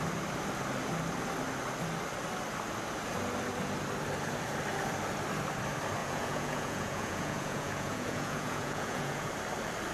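Shallow rocky stream rushing steadily past boulders: an even, unbroken water hiss.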